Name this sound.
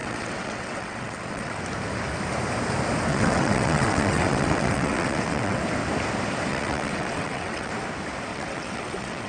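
ocean waves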